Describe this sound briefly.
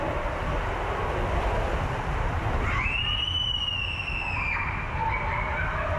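Water rushing and a rider sliding at speed down an enclosed water slide tube, a loud steady rush heard up close.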